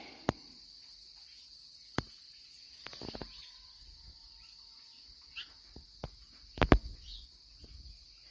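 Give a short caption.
Steady, high-pitched insect trilling, faint and unbroken, with a few sharp clicks and taps scattered through it.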